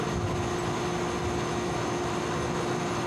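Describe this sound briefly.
A steady mechanical drone with a constant low hum, even in level throughout.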